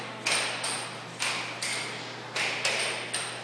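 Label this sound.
diorama mechanism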